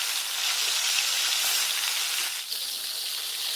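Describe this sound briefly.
Lote fish (Bombay duck) pieces sizzling hard as they fry in hot mustard oil in a wok, the soft, watery fish still giving off moisture into the oil.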